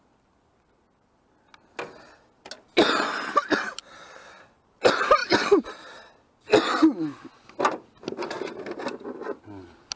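A man coughing and clearing his throat several times, starting about two and a half seconds in; he is congested from a cold.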